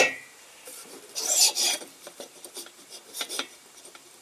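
Piston sliding by hand inside a Panhard Dyna Z1 engine cylinder: a few short scraping rubs with light metallic knocks. The piston is undersized for the bore and drops through without being held.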